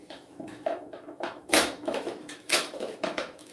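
Plastic food packaging being handled and crinkled, an irregular run of small crackles with two sharper, louder crackles partway through.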